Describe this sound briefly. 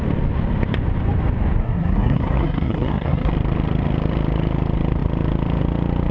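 Go-kart engine running at racing speed, heard from on board the kart; its pitch rises and falls slowly as the driver works the throttle through the corners.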